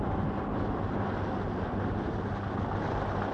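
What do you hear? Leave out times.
A motor running with a steady low hum.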